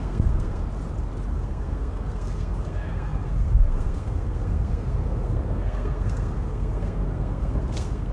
Punto Franco Nord, Trieste, Italy - derelict workshop, night, wind
wind heard within a abandoned workshop bulding at night
10 September 2013